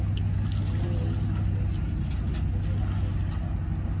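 Bass boat's outboard motor idling with a steady low hum.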